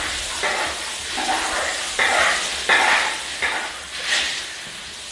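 Bamboo wok brush scrubbing a wok in repeated scraping strokes, about one every three-quarters of a second.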